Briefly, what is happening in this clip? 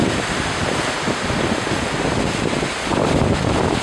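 Small waves breaking and washing up the sand around the pier's concrete pilings, with wind gusting on the microphone.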